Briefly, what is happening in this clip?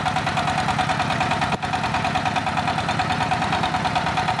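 Single-cylinder diesel engine of a crawler guardrail pile driver running with a fast, even knocking beat.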